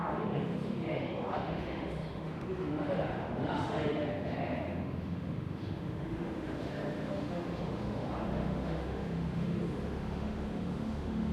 In the square, in the temple
Zoom H2n MS+XY
Penghu County, Baisha Township